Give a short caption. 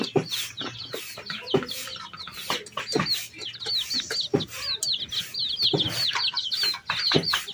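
Small birds chirping rapidly and steadily, with light clicks and taps of hands and food against steel plates and bowls. One louder falling call comes late on.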